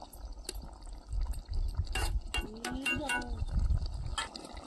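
Cooking utensils clinking: a quick run of four sharp, ringing clinks about two seconds in, with single clinks before and after, over a low rumble.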